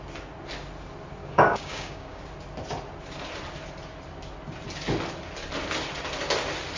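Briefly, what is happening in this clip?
Groceries being unpacked onto a kitchen counter: a plastic carrier bag rustling, with items and bottles set down in knocks and clinks and a cupboard door being handled.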